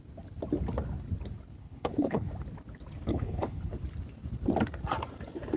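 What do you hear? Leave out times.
A fishing net being hauled hand over hand into a small boat: frequent short knocks and clicks of net, line and floats against the hull, over a low rumble of wind and water.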